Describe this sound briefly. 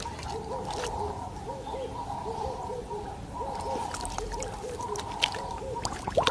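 Dog lapping and splashing pool water as it drinks, with drips falling from its muzzle.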